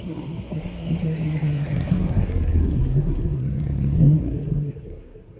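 Small hatchback's engine running as the car pulls up, with a brief rise in engine note about three and a half seconds in, then dropping to a quieter steady idle as the car comes to a stop.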